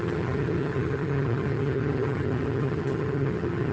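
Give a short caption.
Steady, layered electrical hum of household appliances running, a low drone with several steady tones above it, broken by a few faint clicks.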